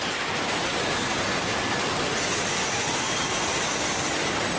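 Steady mechanical din of a car-body assembly line, with welding robots and body conveyors running. A higher hiss joins for about two seconds in the middle.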